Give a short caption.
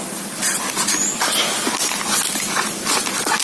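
Hands handling cardboard and clear tape: irregular light taps, clicks and rustles as the tape is pressed onto a cardboard tube.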